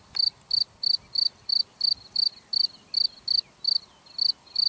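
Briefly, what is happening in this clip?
A cricket chirping steadily.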